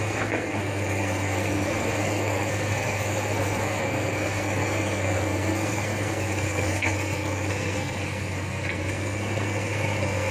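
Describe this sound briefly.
Heavy diesel engine running steadily at a constant speed, with a low hum. A few short, sharp knocks stand out.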